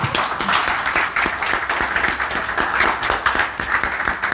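Congregation applauding: many hands clapping together in a dense, steady patter.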